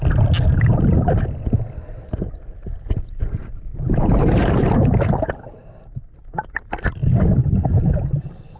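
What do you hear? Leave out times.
Scuba diver breathing through a regulator underwater.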